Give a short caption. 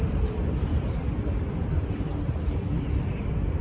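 Outdoor city-square ambience: a steady low rumble, with faint short bird chirps now and then.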